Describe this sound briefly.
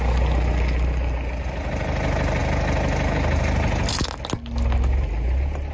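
A car's engine running steadily as the car creeps forward, broken several times by sharp cracks and snaps as its tyre crushes small plastic toys.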